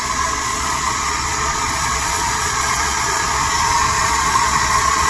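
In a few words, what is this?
running water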